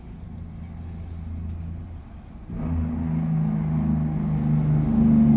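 A car engine idling, then revved about two and a half seconds in and held at a higher speed, getting steadily louder until near the end.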